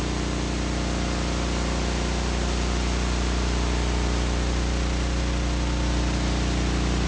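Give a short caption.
Steady electrical mains hum with hiss in an old tape recording.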